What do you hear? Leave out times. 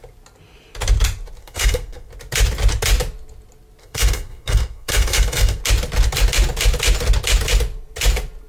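1956 Smith-Corona Silent-Super manual typewriter being typed on: quick runs of key and typebar strikes against the paper.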